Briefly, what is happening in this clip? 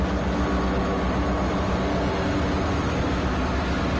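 Freight train pulling out: diesel locomotives pass with a steady low engine drone and rumble. The string of freight cars follows.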